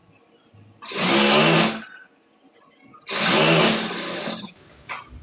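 Sewing machine stitching a folded sleeve hem in three short runs, the middle and last ones about a second long, each starting and stopping abruptly.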